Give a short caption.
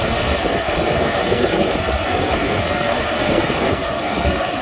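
Two F-35 fighters running on the ramp during start-up: a steady jet whine over a low rumble.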